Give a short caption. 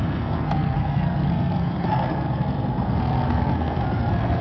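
Steady loud low rumble picked up by a gun-mounted camera's microphone as the player moves.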